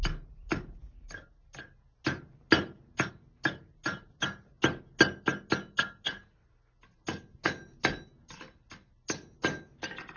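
Blacksmith's hand hammer striking a steel fishing gig on an anvil, shaping its barbed prongs. About thirty ringing blows come at about two a second, quickening to three or four a second. There is a short pause about six seconds in, then a second run that stops over a second before the end.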